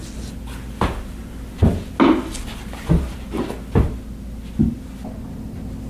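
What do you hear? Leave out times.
A wooden walking cane knocking on the floor together with heavy footsteps.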